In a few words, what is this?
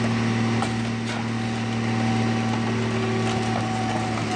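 car crusher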